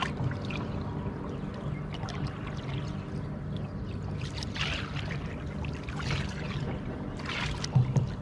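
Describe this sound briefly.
Water splashing and sloshing beside a kayak hull in several short bursts as a hooked musky is played next to the boat, over a steady low hum.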